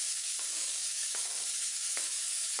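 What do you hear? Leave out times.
Chopped collard green stalks frying in the hot oil left from bacon and calabresa sausage: a steady sizzle.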